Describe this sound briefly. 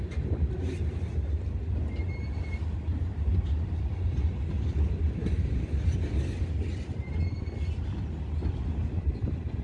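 Freight train cars, open-top hoppers and a tank car, rolling past: a steady low rumble of steel wheels on the rails with scattered clicks and clanks.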